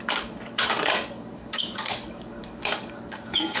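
Hard plastic parts of a Green Star twin-gear juicer clacking and knocking together as the filter screen and housing are fitted onto the machine by hand. The clacks come in an irregular series.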